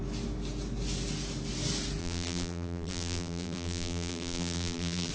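Paint roller loaded with thinned white emulsion paint rolling up and down over bare, rough cement, making repeated rasping swishes about one or two a second.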